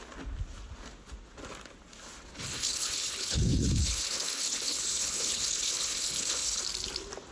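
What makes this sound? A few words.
faucet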